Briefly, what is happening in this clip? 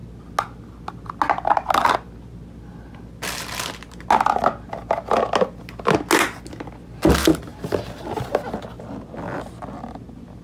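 Plastic packaging and a plastic picnic box being handled: irregular crinkling and rustling of plastic wrap, with light clicks and knocks from the box's plastic parts.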